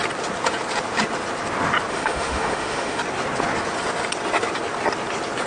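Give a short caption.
Light, irregular clicks and taps of small copper parts and a thin metal hand tool being handled and fitted while the foundation ring of a copper model boiler's firebox is assembled.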